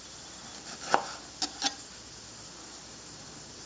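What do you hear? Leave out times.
Chef's knife slicing through strawberries and knocking down onto a plastic cutting board: a handful of separate cuts with pauses between them.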